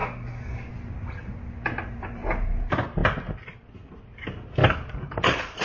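Hard plastic center-console trim of a Can-Am Maverick being pulled and rocked by hand against its hidden retaining clips: a series of irregular plastic clicks and knocks, the loudest about halfway and near the end.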